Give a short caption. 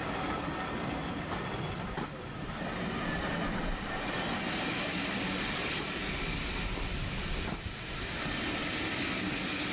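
LMS Black Five 4-6-0 steam locomotive and its train of passenger coaches passing close by: a steady loud rolling of steel wheels on the rails, with occasional sharp knocks and thin high squeals from the wheels.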